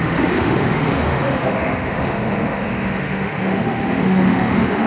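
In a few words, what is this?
room noise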